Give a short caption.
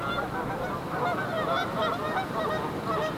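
A roosting flock of Canada geese honking, many faint calls overlapping in a steady chorus.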